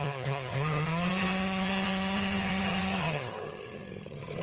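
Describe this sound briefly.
Stihl MS 382 two-stroke chainsaw ripping lengthwise along a red meranti log.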